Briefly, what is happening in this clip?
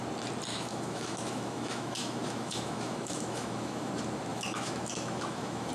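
A crisp bite into a raw red mini sweet pepper stuffed with cream cheese.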